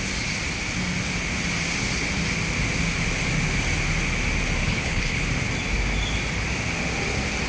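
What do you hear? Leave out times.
Steady urban traffic noise.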